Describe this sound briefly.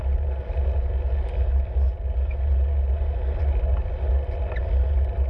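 Steady wind buffeting and road rumble picked up by a handlebar-mounted camera on a road bicycle being ridden uphill, with a few light clicks.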